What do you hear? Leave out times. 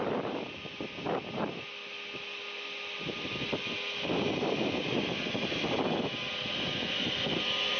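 Tenoning machine running idle: a steady high whine and hum from its motors and spinning cutter heads.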